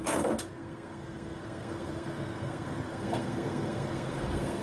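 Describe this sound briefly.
A spoon scraping and clinking against cookware as ground spice paste is scraped out of the mortar.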